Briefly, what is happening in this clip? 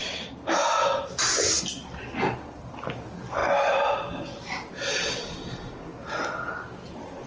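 Mouth noises of eating spicy chicken feet: a run of short, loud sucking and slurping sounds and sharp breaths, one after another.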